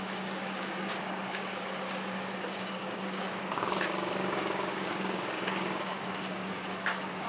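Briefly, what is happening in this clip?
Steady motor hum at one low pitch under busy background noise, with a few sharp clicks.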